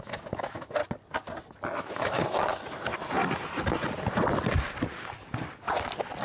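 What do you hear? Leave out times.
Fingers and nails tapping, rubbing and scratching on a printed cardboard toy box as it is handled and turned over, in quick clicks and rustles.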